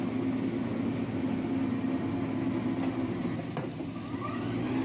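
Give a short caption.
Metal planer running while it cuts the ways of a cast-iron lathe bed.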